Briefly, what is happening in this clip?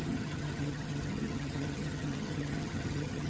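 Boat motor running steadily under way.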